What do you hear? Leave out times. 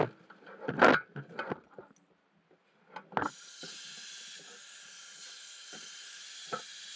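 Irregular knocks and rubbing against the housing of a head-mounted underwater camera.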